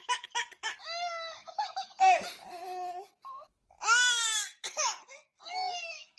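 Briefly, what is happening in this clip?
Babies crying in short, wavering wails, with a dancing cactus toy repeating the cries back in a higher-pitched voice.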